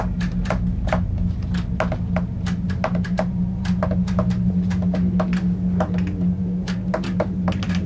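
Irregular sharp clicks and crackles, several a second, over a steady low hum.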